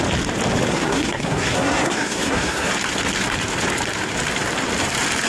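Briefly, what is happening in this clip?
A wooden house on stilts burning: many small crackles and pops over a steady rushing noise.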